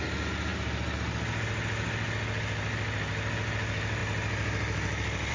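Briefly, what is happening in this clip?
Aprilia Tuono V4 1100 RR's 1077 cc V4 engine idling steadily just after a cold start, running smoothly with no ticks in the motor.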